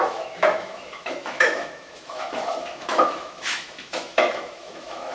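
Cooking spoon stirring vegetables in a metal pot, knocking and scraping against the pot's sides and bottom in irregular strokes, about one or two a second.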